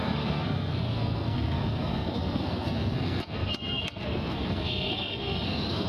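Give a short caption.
Steady roar of busy road traffic.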